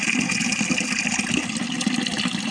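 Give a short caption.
Running water of a stream: a steady rushing, its tone changing abruptly several times.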